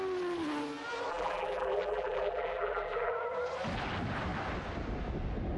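Indy car engine at high revs dropping in pitch, giving way about half a second in to a tyre-skid screech, then a heavy low rumble from about three and a half seconds in as the car hits the wall.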